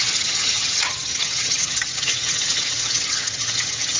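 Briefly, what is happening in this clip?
Bacon pieces sizzling steadily as they fry in a skillet on a propane camp stove, being stirred.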